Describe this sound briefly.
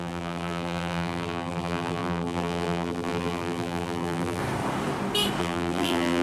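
Boeing 737-800 BBJ2's two CFM56-7 jet engines at low taxi thrust as the jet turns onto the runway, a steady distant rumble that swells and eases.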